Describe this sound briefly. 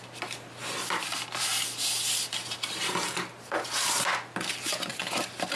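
Cardstock being folded along its score lines and creased with a bone folder: irregular paper taps, crinkles and short rubbing scrapes as the folds are burnished.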